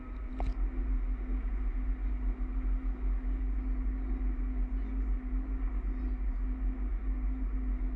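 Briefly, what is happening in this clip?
Inside a Bombardier AGC electric multiple unit running at speed: a steady rumble with a constant hum.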